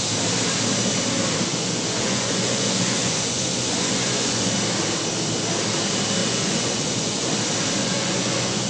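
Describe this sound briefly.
UV flatbed printer running: a steady whir of fans and motors.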